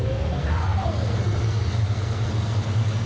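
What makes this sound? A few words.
motocross bikes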